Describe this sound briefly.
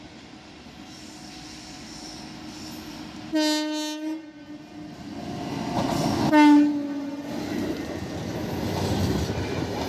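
An Indian Railways WAP-7 electric locomotive sounding its horn as it comes in.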